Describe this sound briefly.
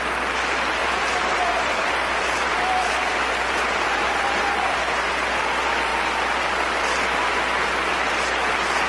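A concert audience applauding, a long steady round of clapping with no break.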